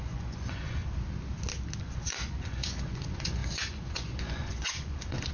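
Irregular sharp clicks and clacks, about a dozen, of plastic and metal parts being handled as the wiring clips are worked off a washing machine's drive motor, over a steady low hum.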